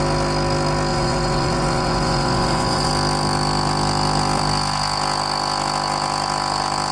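NESCAFÉ Dolce Gusto Majesto capsule coffee machine's pump running with a steady hum as it forces hot water through a milk capsule, dispensing milk into the glass.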